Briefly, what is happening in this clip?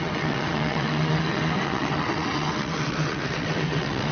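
Empty coal cars of a freight train rolling past.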